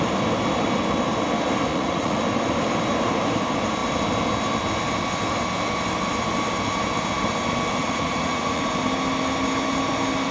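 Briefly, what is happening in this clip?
Homemade electric jet engine running at high revs: a brushless electric motor spins a centrifugal compressor, giving a loud, steady rushing roar with a high whine over it. On this attempt the kerosene is not being fed, so the combustion chamber is not properly alight.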